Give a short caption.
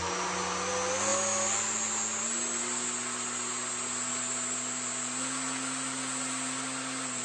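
Electric RC motor spinning an 8-inch 3D-printed toroidal (looped-blade) propeller on a thrust stand.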